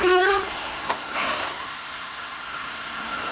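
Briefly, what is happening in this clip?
A homemade tractor's VAZ 'classic' inline-four engine, running on gas (LPG), working with its throttle rising and falling as the tractor's front blade pushes snow.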